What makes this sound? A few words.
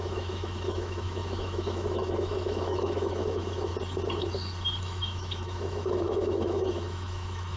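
osprey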